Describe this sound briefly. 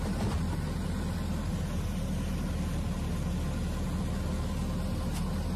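The Cummins B3.9 four-cylinder diesel of a LiuGong 915E crawler excavator running steadily, close up, while the boom and arm are worked.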